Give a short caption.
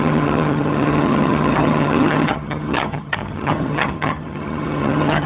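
Hitachi EX200-2 excavator's Isuzu 6BD1T six-cylinder turbo diesel running steadily.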